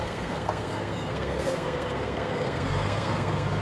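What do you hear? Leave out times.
Diesel engine of a 2009 International 7400 6x6 water truck running as it moves, under a loud hiss of water jetting from its spray heads onto the ground.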